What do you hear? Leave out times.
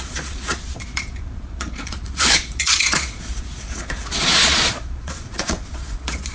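Corrugated cardboard handled, bent and folded around a lampshade: irregular rustles, crinkles and scrapes of the board, over a steady low hum.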